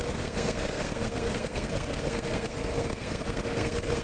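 Kawasaki KLR 650 single-cylinder motorcycle engine running at a steady cruise, mixed with heavy wind rush on a helmet-mounted camera, and a steady mid-pitched hum.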